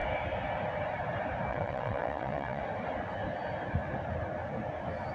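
Distant freight train rolling along the line: a steady, even rumble of wheels on rails with no horn.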